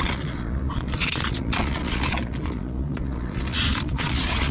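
Pages of a stapled album photobook being turned and smoothed by hand: a few faint, brief paper rustles.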